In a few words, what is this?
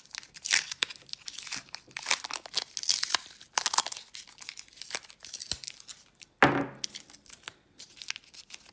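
masking tape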